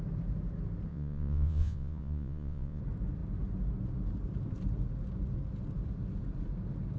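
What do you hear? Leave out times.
Steady low rumble of a vehicle's engine and road noise heard from inside the cabin.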